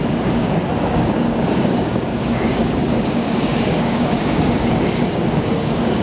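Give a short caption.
N700A Shinkansen train running into the station past the platform. A steady, loud rumble of wheels and running gear carries on as the cars go by.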